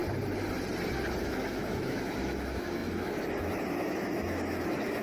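Tipper truck's engine running while gravel pours from its raised bed in a steady rush of sliding stones.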